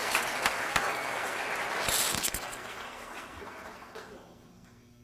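Audience applauding, fading out about four and a half seconds in and leaving a steady electrical mains hum.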